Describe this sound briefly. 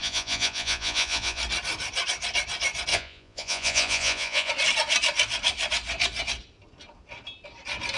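A hacksaw blade scraped back and forth across a rusty steel handbrake lever clamped in a vise, rasping off the rust from the seized lever.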